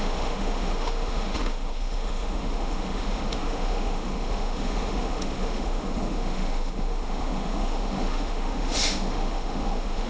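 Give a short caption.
Wind buffeting the microphone of a handlebar-mounted action camera on a moving bicycle, with tyre noise from the road.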